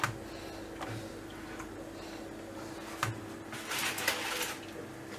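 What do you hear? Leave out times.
Hands laying and pressing dampened sheets of dry yufka in a round metal tray.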